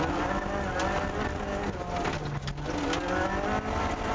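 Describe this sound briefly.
Ford Escort Mk2 rally car's engine heard from inside the cabin at full stage pace, its pitch climbing and falling again several times with gear changes and lifts, over the constant noise of the tyres on gravel.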